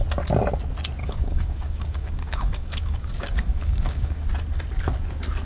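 A person chewing food close to the microphone, with many short wet clicks and smacks of the mouth over a steady low hum.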